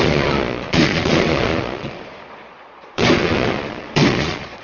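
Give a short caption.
Aerial fireworks bursting overhead.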